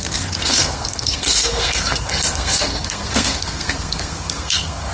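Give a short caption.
Close-miked chewing and biting of soft braised eggplant, chicken and blistered green peppers, with many irregular sharp, wet mouth clicks throughout.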